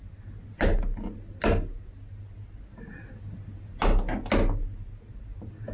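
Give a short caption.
Two-gang wide rocker wall light switch being pressed on and off, switching the room lights.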